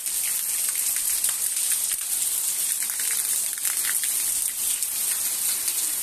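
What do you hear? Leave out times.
Steady low rumble of road and wind noise inside a moving car.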